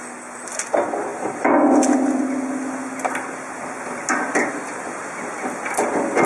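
A sharp metallic clang about one and a half seconds in that rings on for a second or two, from the camper's stainless steel rear fittings. Then a few light metal clicks and clinks as the mud flap's hook and chain are handled.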